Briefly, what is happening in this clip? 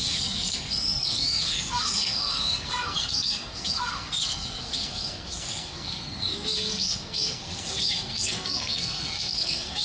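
Small birds chirping continuously in a busy chorus of short, high, overlapping notes, with a few lower notes scattered among them.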